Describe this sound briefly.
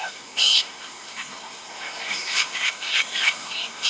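Birds calling.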